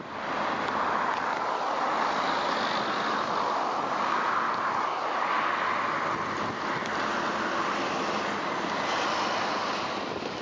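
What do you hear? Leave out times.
Road traffic passing close by: city buses and cars going past one after another, a steady rushing noise of engines and tyres that swells and eases with each vehicle, with some wind on the microphone.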